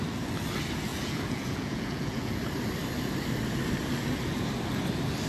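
Steady low rumble of wind buffeting the microphone, with the rush of surf beneath it. Near the end a car's tyres hiss past on the wet road.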